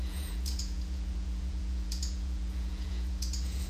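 A few faint computer mouse clicks, spread about a second or more apart, over a steady low hum.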